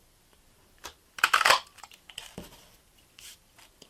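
Handheld Stampin' Up! 2-1/4 inch circle punch pressed through black cardstock: a short crunching snap, about one and a half seconds in, as it cuts out a circle frame. A few faint clicks and paper rustles come before and after it.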